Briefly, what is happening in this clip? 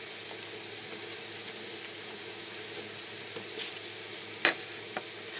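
Chunks of raw potato tipped from a plate into a stainless steel cooking pot.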